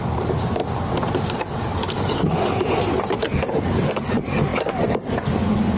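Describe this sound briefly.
Rustling and scraping with many small clicks as wiring and plastic parts are handled and pushed down inside a car door.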